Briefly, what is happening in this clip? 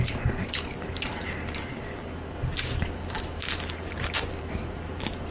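Close-miked chewing and biting of a Subway spicy Italian sub, with many sharp mouth clicks and a few louder bites.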